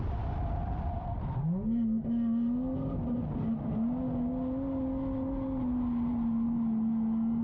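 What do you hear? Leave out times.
Toyota 1JZ VVTi 2.5-litre inline-six in a drifting Nissan 240SX S13, heard from inside the cabin. It is revved hard and held at high revs, and its pitch drops sharply several times.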